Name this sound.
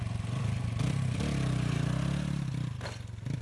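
motorcycle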